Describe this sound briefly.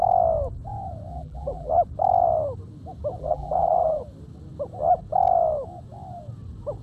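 Spotted dove cooing: a long run of repeated rounded coo notes, strung together in phrases with short pauses between them.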